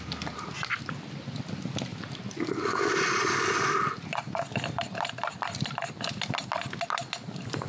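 Wet cooking sounds from a pot of ramen as chashu slices are laid on with wooden chopsticks: scattered clicks and drips, a short hissing rush about two and a half seconds in, then a quick run of clicks.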